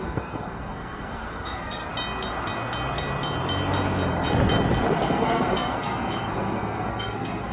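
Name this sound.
crossing bell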